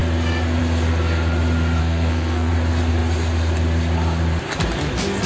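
A steady low hum that cuts off suddenly about four seconds in.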